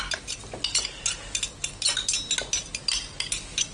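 Metal spoon and forks clinking and scraping against ceramic plates and a bowl as sauce is spooned out: many quick, irregular clinks.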